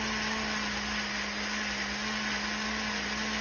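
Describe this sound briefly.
Electric blender running steadily at full speed, puréeing tomatoes into juice, with a strong low motor hum.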